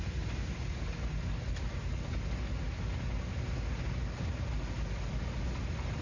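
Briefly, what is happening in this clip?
Safari 4x4's engine and road noise as a loud, steady low rumble inside the cabin, driving through floodwater, with water spray hissing against the body and windscreen.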